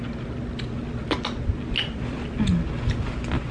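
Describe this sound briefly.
Close-miked chewing of barbecue ribs.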